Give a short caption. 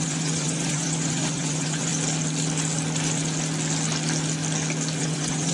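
Chicken pieces frying in a deep fryer: a steady sizzling hiss of hot oil with fine crackles, over a steady low electrical hum.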